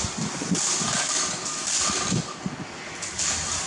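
Woven wicker basket rocking, scraping and knocking against a hard floor as a baby monkey climbs on it. The loudest knocks come about a second and two seconds in.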